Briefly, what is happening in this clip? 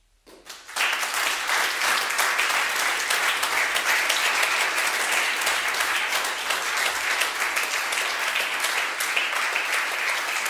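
A brief hush as the last piano notes die away.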